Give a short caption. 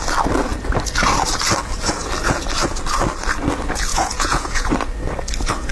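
Shaved ice crunching as it is dug out of a tub by a gloved hand and bitten and chewed, picked up close by a clip-on microphone: a dense, unbroken run of crisp crackles.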